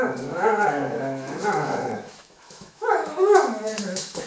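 A dog making two long, wavering whining howls during rough play with a cat, the second starting about half a second after the first ends.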